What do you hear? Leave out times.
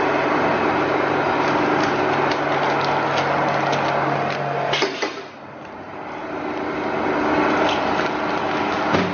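Sugar paste slicing machine running, a continuous mechanical hum and whir.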